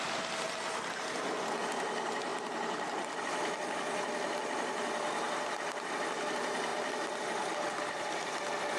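7.5-inch-gauge ride-on miniature train running along its track, heard from aboard: a steady fast clatter and rattle of wheels and cars on the rails, with a faint steady whine from the drive.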